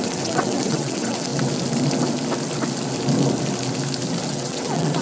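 Pond fountain's spray splashing steadily into the water, with the last of a run of mallard quacks right at the start.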